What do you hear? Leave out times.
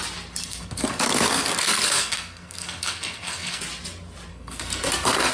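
Packaging being handled as a BB gun is unboxed.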